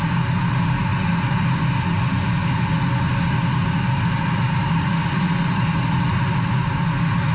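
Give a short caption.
A-10 Thunderbolt II's twin General Electric TF34 turbofan engines running steadily while taxiing, heard from the open cockpit: a steady low rumble with a steady whine above it.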